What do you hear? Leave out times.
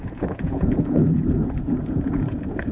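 Muffled underwater water noise picked up by a submerged camera.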